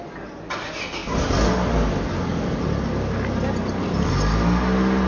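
A car engine starting a little over half a second in, then running steadily, its pitch shifting upward near the end as the car pulls away.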